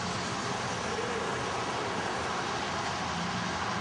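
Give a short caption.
CrossCountry Voyager diesel multiple-unit train passing at speed: a steady engine drone with rushing wheel and air noise.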